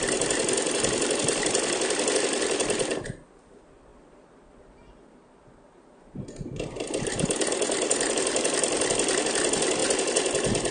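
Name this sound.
sewing machine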